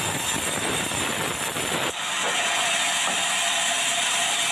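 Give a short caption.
Circular sawmill blade running and sawing through red meranti logs in a loud, continuous mechanical din.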